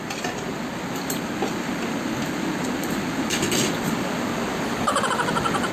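Spoon and fork clinking and scraping against a plate now and then, with a quick run of rattling clicks near the end, over steady background noise.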